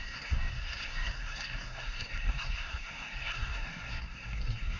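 Wind buffeting the microphone in uneven gusts of low rumble, over a steady outdoor hiss. A faint high chirp repeats about every half second throughout.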